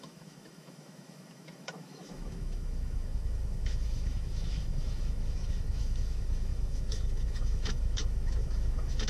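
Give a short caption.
Cabin sound of a 2019 Ford S-MAX: a quiet idle with a faint steady hum.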